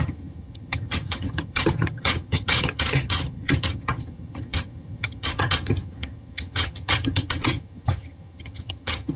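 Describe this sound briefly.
LEGO plastic bricks being pulled apart by hand and with a brick separator, giving many sharp clicks and the clatter of loose pieces dropped onto a pile on a table.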